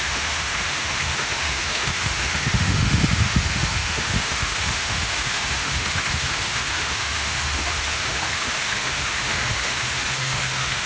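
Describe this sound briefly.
Small garden pond waterfall splashing steadily into the pond, an even rushing hiss of falling water, with a few brief low rumbles mixed in.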